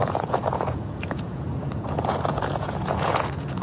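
Plastic bag and food wrapper being handled, crinkling in three short bursts over a steady low hum.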